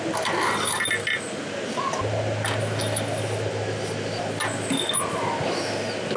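Steel cylinder head bolts and their washers clinking against the cylinder head as they are lifted out of their bores with a thin pickup tool: a handful of sharp, separate metal clinks spread over several seconds, with a low steady hum coming in partway through.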